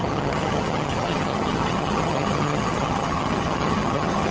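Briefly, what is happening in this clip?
A vehicle engine idling steadily, a constant low hum under an even rushing noise.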